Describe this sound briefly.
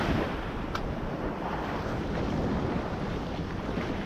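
Ocean surf breaking and washing up the beach, with wind buffeting the microphone.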